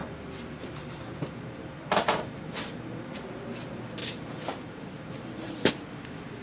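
Gloved hands picking up and handling two outboard carburetors on a workbench: scattered small clicks and knocks of metal parts, with a cluster about one and a half seconds in and the sharpest click about five and a half seconds in.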